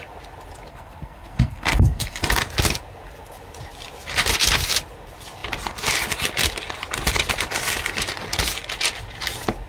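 Thin pages of a Bible rustling as they are turned, with a few soft knocks from handling the book about one and a half to two and a half seconds in.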